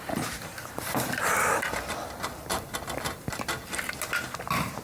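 Kitchen clatter: scattered light clicks and knocks of utensils, pots and dishes being handled, with a short rustling hiss about one and a half seconds in.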